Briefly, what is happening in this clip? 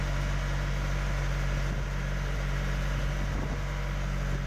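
Engine of a bamboo-outrigger passenger boat (bangka) running at a steady cruising speed, heard on board as a loud, even drone.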